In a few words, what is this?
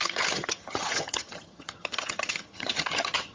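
candy wrapper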